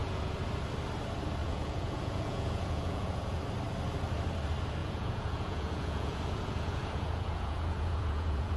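Mercedes Actros 1842's 12.8-litre straight-six diesel idling steadily in neutral, heard as a low rumble from inside the cab, growing a little louder near the end.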